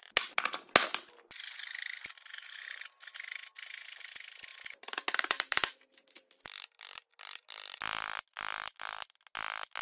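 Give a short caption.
A steel bench chisel paring and slicing wood fibres while cleaning out a half-lap joint by hand: short, repeated scraping cuts broken by brief gaps.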